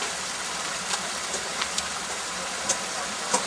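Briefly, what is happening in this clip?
Ice axe picks and crampon points striking waterfall ice: irregular sharp ticks, about a dozen, over a steady hiss.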